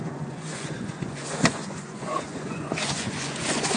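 Water splashing as a released musky thrashes at the surface beside the boat, the noise building over the last second or so. Under it runs a faint steady low hum, with a single sharp knock about one and a half seconds in.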